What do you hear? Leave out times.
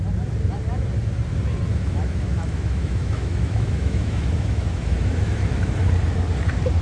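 Small motorcycle engines running at idle, a steady low drone.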